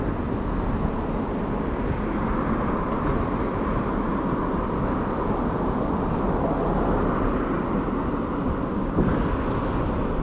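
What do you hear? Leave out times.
Steady road noise from passing traffic and the scooter ride, with some wind on the microphone.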